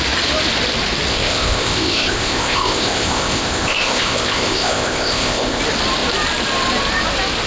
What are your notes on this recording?
art fountain with moving objects by swiss machine artist jean tinguely, international soundmap : social ambiences/ listen to the people in & outdoor topographic field recordings